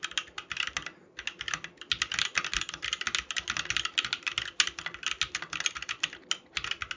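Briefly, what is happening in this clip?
Fast, continuous typing on a custom mechanical keyboard with NovelKeys Silk Red linear switches on a polycarbonate plate in a low-profile case: a dense stream of key clacks with a few brief pauses.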